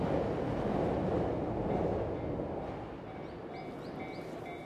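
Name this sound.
train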